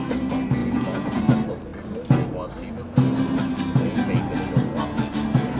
Rijeka, Street, OneManBand, Carnival2010
One Man Band
Grad Rijeka, Primorsko-Goranska županija, Hrvatska